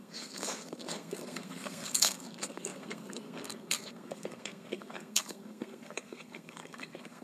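Close-miked eating of rice noodles: a strand slurped into the mouth, then chewing with many small wet mouth clicks and smacks, the loudest about a half, two and a half and five and a half seconds in.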